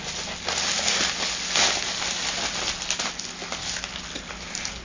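Plastic bubble wrap rustling and crinkling in irregular bursts as a cardboard lamp carton is handled and lifted out of it.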